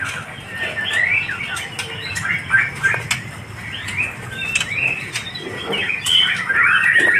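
Many caged white-rumped shamas (murai batu) chirping and calling in quick overlapping phrases, busiest near the end, with a few sharp clicks.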